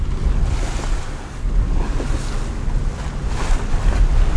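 Wind buffeting the microphone over the low rumble of a fishing boat trolling through choppy sea, with rushes of water splashing along the hull.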